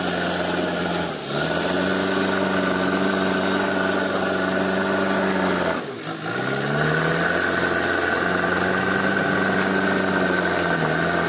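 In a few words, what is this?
backhoe loader engine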